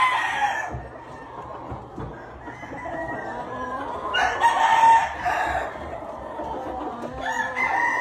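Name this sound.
rooster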